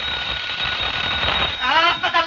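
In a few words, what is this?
telephone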